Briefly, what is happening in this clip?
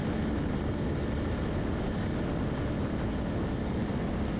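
ATV engine running steadily while riding, its drone holding near one pitch with small rises and falls, over a continuous rush of noise.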